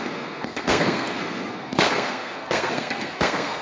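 Aerial fireworks bursting in a rapid series of sharp bangs, about one a second and coming a little faster near the end, with a steady hiss between them.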